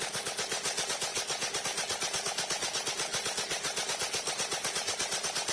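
Sustained automatic machine-gun fire, a rapid, even stream of shots that runs loud and unbroken and stops abruptly near the end.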